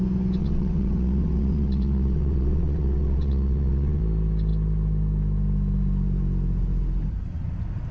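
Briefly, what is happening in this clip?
Semi truck's diesel engine heard from inside the cab, a steady low drone whose pitch sinks slowly as the truck slows on an exit ramp.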